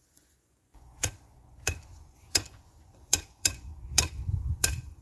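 Pruning shears snipping willow rods: about seven sharp, separate snips at uneven intervals, starting about a second in, over a low rumble.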